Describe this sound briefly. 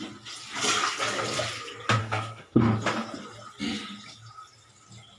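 Water sloshing and splashing in a plastic bucket as a plastic dipper is dipped in and lifted out, with a few sharp knocks of plastic on plastic.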